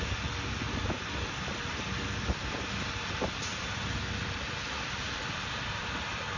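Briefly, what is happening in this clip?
Steady low rumble of slow city traffic on a snow-covered street.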